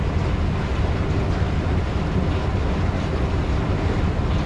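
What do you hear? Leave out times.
Long escalator running while being ridden: a steady low mechanical hum with a fine, even rattle of the moving steps.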